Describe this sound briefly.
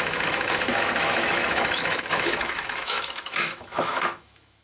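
Metal lathe running steadily while a centre drill in the tailstock chuck cuts a centre hole in the hub of a spinning cast flywheel.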